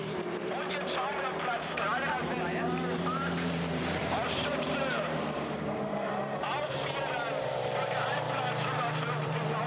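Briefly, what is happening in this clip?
Autocross racing cars on a dirt track, their engines revving up and down over and over as they accelerate and back off through the bends.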